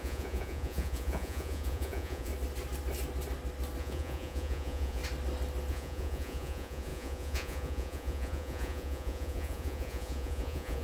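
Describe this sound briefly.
A steady low mechanical rumble with a constant hum that does not change, and a few faint clicks on top.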